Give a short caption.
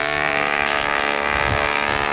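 Radio-controlled model warbird flying overhead, its motor and propeller running at a steady pitch.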